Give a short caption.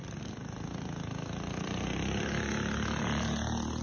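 Small go-kart engines running and revving up and down as karts race around a dirt track.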